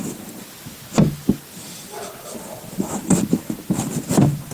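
A few soft, irregular taps and light scratching, each tap short and sharp, the strongest about a second in, near four seconds in and at the end.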